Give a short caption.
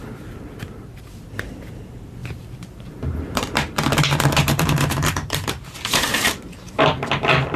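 A deck of tarot cards handled and shuffled close to the microphone.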